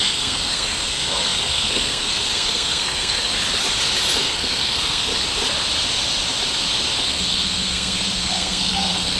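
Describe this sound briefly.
Steady high-pitched outdoor hiss with a faint low hum for much of the time and a few faint bird chirps.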